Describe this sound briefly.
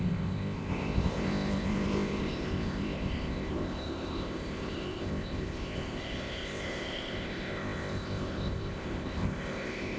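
Boeing 767-300 freighter's jet engine starting up during pushback: a thin whine climbs slowly and steadily in pitch over a constant low rumble of running aircraft machinery.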